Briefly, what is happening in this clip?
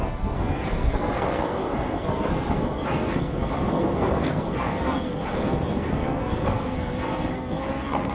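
Align T-REX 700N nitro RC helicopter in flight: its YS 91SR-X glow engine and rotor blades running hard.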